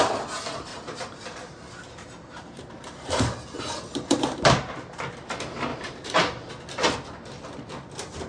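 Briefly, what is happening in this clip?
Thermostat wire being hauled by hand off its reel and through a hole cut in drywall and foam.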